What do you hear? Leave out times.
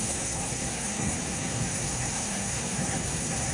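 Steady roar of airliner engines running, with a thin high whine over it.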